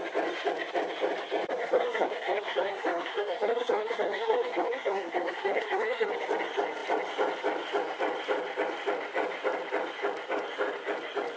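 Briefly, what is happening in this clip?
Garden-scale model trains running on outdoor track.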